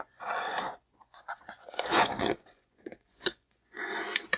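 Cardboard and plastic toy packaging being handled and the tape on it cut: three short bursts of scraping and rustling, with a few sharp clicks in between.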